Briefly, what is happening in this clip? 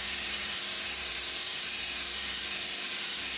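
Grizzly 2x42 belt grinder running a coarse 36-grit belt against a high-carbon steel bar: a steady loud hiss of abrasive grinding steel over the motor's hum.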